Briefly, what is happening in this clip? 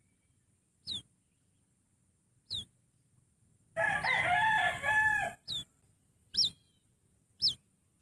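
Birds calling.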